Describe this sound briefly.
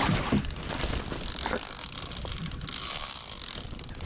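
Water splashing and a baitcasting reel's rapid clicking as a hooked pike is played beside the kayak.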